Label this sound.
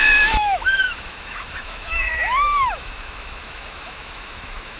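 waterfall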